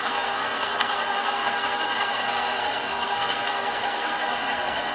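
Milling machine spindle running steadily while a small drill bit feeds down into a brass piston, drilling the wrist pin hole.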